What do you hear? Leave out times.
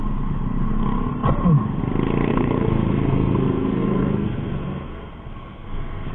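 Motorcycle engines on a street at low speed.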